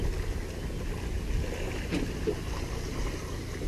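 Wind buffeting a chest-mounted GoPro's microphone on an open boat, a steady low rumble, with a couple of faint clicks a little after two seconds in.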